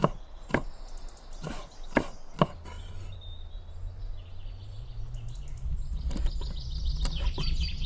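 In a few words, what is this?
knife chopping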